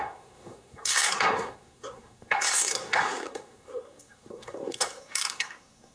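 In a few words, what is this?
ratchet wrench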